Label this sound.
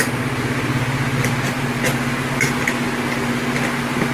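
top box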